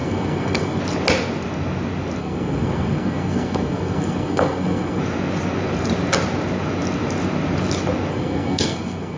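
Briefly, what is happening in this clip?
Four sharp knocks and a few lighter ticks on a plastic cutting board as raw beef is handled and trimmed, over a steady background hum.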